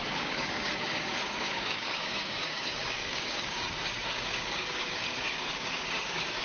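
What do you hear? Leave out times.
Stationary engine running steadily with an even, fast knocking beat, driving a band saw through V-belts.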